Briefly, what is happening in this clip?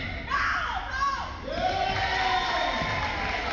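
Indoor volleyball rally in a gymnasium: the ball is struck and bounces on the wooden court, amid near-constant shouts and calls from players and spectators, echoing in the large hall.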